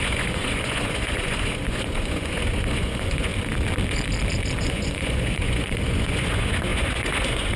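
Mountain bike tyres crunching over a loose gravel dirt track, with many small scattered clicks and rattles from stones and the bike.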